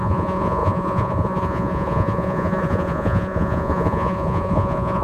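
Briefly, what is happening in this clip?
The 13-horsepower engine of a high-pressure drain jetter running steadily, driving water through the jetting hose fed into the drain line.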